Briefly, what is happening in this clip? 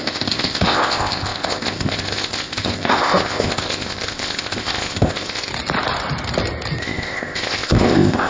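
Ground fountain firework spraying sparks.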